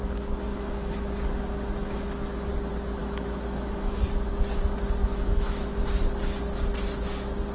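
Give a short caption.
Aerosol can of silicone slide-out lube sprayed in several spells of short hissing bursts onto an RV slide-out's gear mechanism. A steady hum runs underneath throughout.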